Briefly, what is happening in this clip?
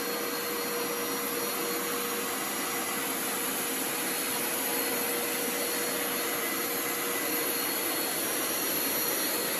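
Hoover SpinScrub 50 Power Scrub Deluxe carpet cleaner running steadily while being pushed over carpet: an even rush of suction with a steady motor whine.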